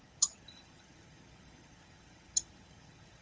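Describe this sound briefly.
Computer mouse clicking.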